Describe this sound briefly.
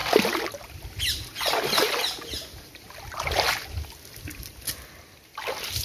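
Irregular splashing and sloshing of water and wet mud as a cast net is hauled out of a shallow muddy creek and dragged up a mudbank, with squelching steps in the mud.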